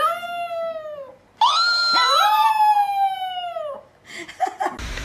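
A Chihuahua howling: two long, high howls that rise and then fall away, the second with two howling voices overlapping. About five seconds in it cuts to a different, noisier clip.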